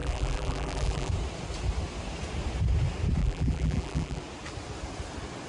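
Wind buffeting the microphone in uneven low gusts that grow stronger about halfway through, over a faint steady outdoor hiss.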